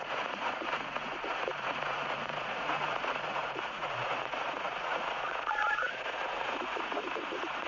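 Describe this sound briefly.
Space-sound recording presented as the sound of Europa, Jupiter's moon: a dense crackling hiss like radio static over a low on-off hum.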